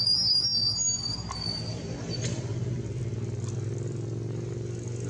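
A steady low engine hum, as of a motor vehicle passing at a distance, fading out at the end. Over it, for the first two seconds, a high, thin whine.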